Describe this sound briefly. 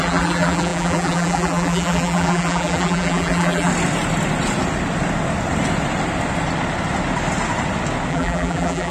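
Heavy diesel engines running steadily as a wheel loader and girder-carrying multi-axle trailers move slowly, with a constant low engine drone over road-traffic noise.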